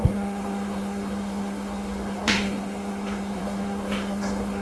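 A steady low hum runs throughout. Over it come small handling sounds of a cracked phone screen assembly: a soft knock just after the start, a brief rustle about halfway, and a couple of faint ticks near the end.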